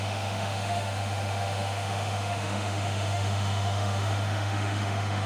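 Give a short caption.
Dump truck's diesel engine pulling slowly up a steep climb, a steady low drone that grows louder as the truck draws near.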